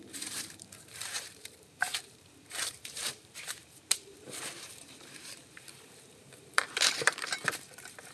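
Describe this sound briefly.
Crunching and rustling of firewood and dry leaves being handled.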